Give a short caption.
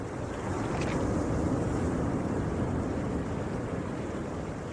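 Ocean surf breaking on a beach.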